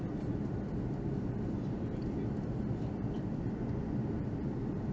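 Cabin noise of an Airbus A330-300 airliner in flight, heard from a window seat: a steady, low roar of engines and airflow.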